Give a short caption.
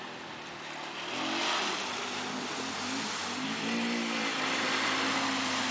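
Polaris ATV engines running and revving as the quad bikes drive along a dirt trail, the pitch rising and falling several times, over a steady rush of creek water.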